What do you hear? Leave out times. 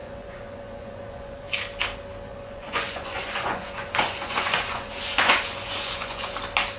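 A sheet of kraft wrapping paper printed like newspaper being folded and creased by hand.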